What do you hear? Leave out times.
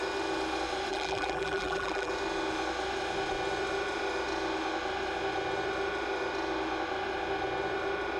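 Droning outro of an experimental no-wave track: several held tones over a fast, even mechanical clicking texture.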